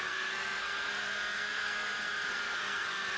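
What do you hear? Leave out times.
A 125cc two-stroke TAG racing kart engine at race speed, heard close up on the kart.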